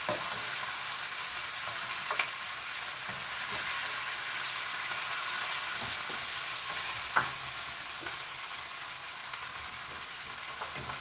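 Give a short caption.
Shrimp sizzling steadily in a frying pan, with a few faint clicks.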